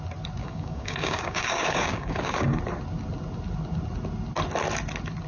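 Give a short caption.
Plastic gift packaging crinkling as it is handled: clear plastic sleeves and a foil wrapper rustle in three short bursts.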